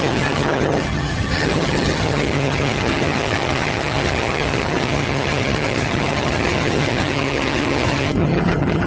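Storm wind gusting hard and buffeting the microphone, a loud steady rushing noise. Near the end the sound changes abruptly to a lower rumbling.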